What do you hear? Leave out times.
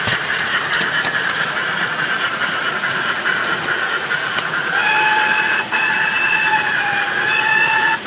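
Model railway locomotive pushing a camera-carrying tender along the track.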